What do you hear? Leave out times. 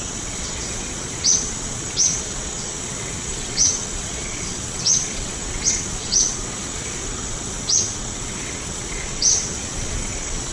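A bird chirping.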